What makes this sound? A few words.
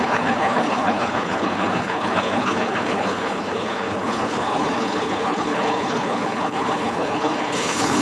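lathe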